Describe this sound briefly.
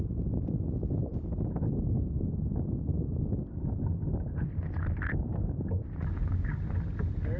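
Wind buffeting the microphone, with water rushing and splashing along the hull of a small sailboat under way in choppy water.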